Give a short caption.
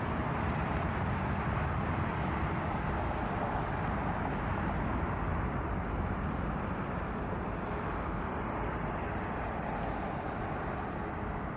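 The three jet engines of a McDonnell Douglas MD-11F freighter at taxi power as it rolls by.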